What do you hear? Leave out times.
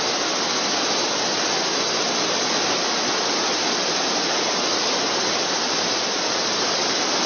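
Steady rush of water from a large waterfall.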